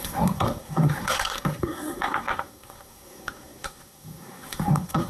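Scattered light clicks and clacks from an RCBS Rebel single-stage reloading press: a brass case is set into the shell holder and the press handle is worked for a sizing and depriming stroke.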